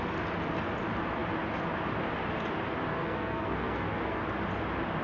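Steady outdoor background noise: an even hiss with a faint low hum, holding level without change.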